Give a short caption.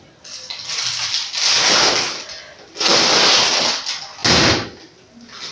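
Staged gunshot effects for a shot at a bottle: two long rushing noises.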